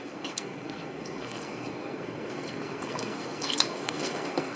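Mostly quiet, with faint squishing and a few light clicks, more of them near the end, as a lemon half is squeezed by hand over raw cod fillets in a stainless steel bowl.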